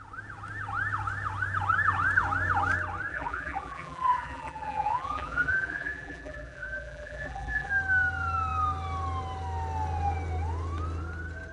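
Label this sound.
fire truck siren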